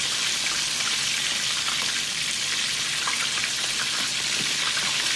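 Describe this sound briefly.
Flour-dredged chicken pieces frying in hot oil in a stainless steel pan.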